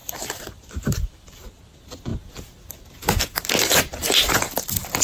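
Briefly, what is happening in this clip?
Glossy slime being squished, stretched and folded by hand, giving irregular sticky squelches, clicks and pops.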